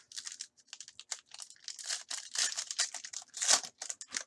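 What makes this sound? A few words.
card pack wrapper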